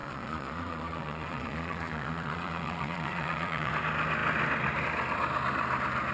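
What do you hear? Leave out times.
HO scale model freight train rolling past on the track, a steady clatter of small wheels on rails over a low hum.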